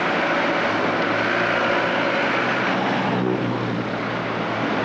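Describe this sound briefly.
Busy street traffic: car and minibus engines running, with tyre noise on the road, in a steady drone.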